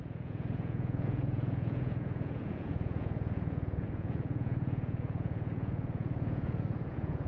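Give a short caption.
Royal Enfield Meteor 350's single-cylinder engine and exhaust running while the bike is ridden at road speed: a steady low note made of fast, even firing pulses.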